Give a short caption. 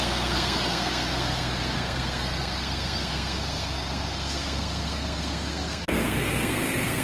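Highway traffic.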